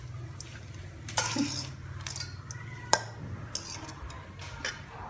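Utensils clinking and knocking against dishes during food preparation: a few separate sharp clinks, the loudest about three seconds in.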